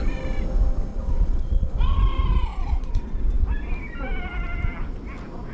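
Birds calling: about four drawn-out, harsh calls, each well under a second, over a steady low rumble.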